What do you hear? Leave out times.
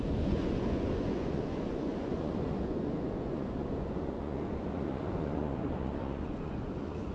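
Ocean surf breaking and washing up a sandy beach in a continuous rush, with wind rumbling on the microphone.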